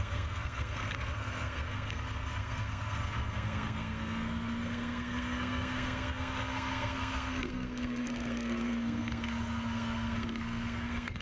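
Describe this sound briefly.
Motorcycle engine running at road speed under a heavy rush of wind over a bike-mounted camera.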